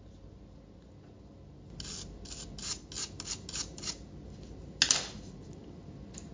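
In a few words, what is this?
brush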